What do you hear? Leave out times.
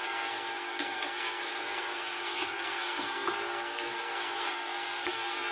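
A wooden spoon stirs and scrapes a simmering potato-and-meat curry in a non-stick wok, with scattered light knocks against the pan over a steady sizzle. Underneath runs a steady hum made of several tones.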